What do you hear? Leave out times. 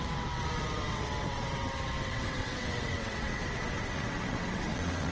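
Rotax Max Evo 125cc single-cylinder two-stroke kart engine at race pace, its pitch climbing and dropping several times as the driver accelerates out of corners and lifts into them.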